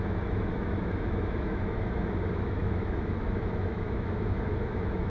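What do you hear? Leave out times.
Steady, even hum and hiss of a room air-conditioning unit running, with no change in level.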